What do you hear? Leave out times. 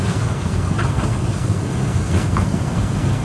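Ride-on toy train running along its track: a steady low rumble.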